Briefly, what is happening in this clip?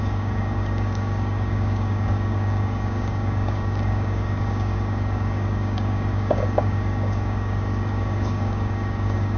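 A steady low hum runs throughout, with a few faint clicks and rustles as elastic bungee cords are handled.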